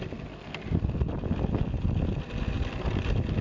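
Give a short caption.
Onboard sound of a radio-controlled Extra 330SC model airplane taxiing on pavement, its propeller turning at low power. There is a rough rumble from the wheels and airframe and wind on the microphone.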